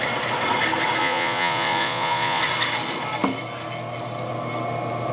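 Stationary bandsaw cutting through a log section, a steady rasping saw noise over the hum of the motor. About three seconds in, the cutting noise drops away with a single knock, and the saw keeps running more quietly.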